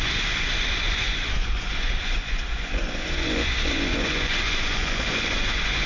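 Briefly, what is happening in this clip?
Beta Xtrainer 300's two-stroke single-cylinder engine under a rider's throttle, the revs rising in several bursts.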